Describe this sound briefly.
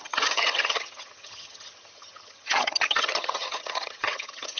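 Snail shells clicking and clinking against one another and against a metal wok and bowl as they are handled, stirred and washed.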